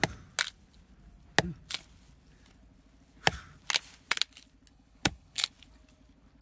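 Small hand hatchet splitting kindling off a wooden log: about ten sharp chopping knocks of blade into wood, irregularly spaced and often in quick pairs.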